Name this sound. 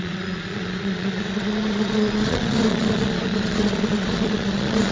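model aircraft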